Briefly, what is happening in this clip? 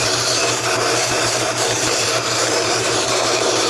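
A sharpened steel pipe (a vacuum cleaner extension wand with a beveled end) shaving a spinning wooden spindle on a wood lathe: a rough scraping hiss that comes and goes as the tool bites, with a few short breaks, over a steady low hum.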